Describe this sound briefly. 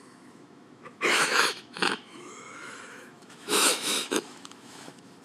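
A woman sniffing and breathing hard in short bursts, four or so spread across a quiet room: she is choked up, close to tears.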